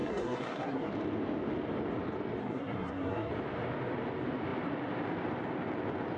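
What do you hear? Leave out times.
Avro Vulcan bomber's four Rolls-Royce Olympus turbojets, a loud steady jet noise as the aircraft flies a display pass.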